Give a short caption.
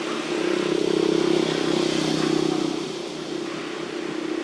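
A motor vehicle's engine passing by.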